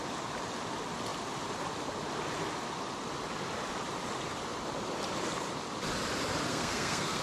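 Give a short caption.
Creek water rushing over a beaver dam and down its spillway.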